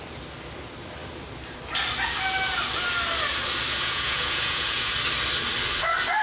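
Roosters crowing: faint falling calls about one and a half seconds in, and a louder crow near the end. A steady hiss starts about one and a half seconds in.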